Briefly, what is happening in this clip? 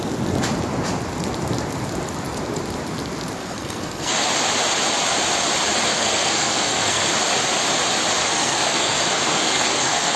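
Hailstorm: hail and heavy rain falling in a steady hiss.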